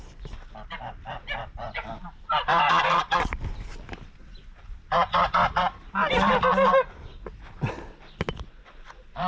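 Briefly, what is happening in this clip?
A flock of domestic geese honking in loud bouts of several overlapping calls.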